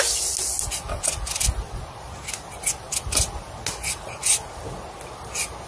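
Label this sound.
knife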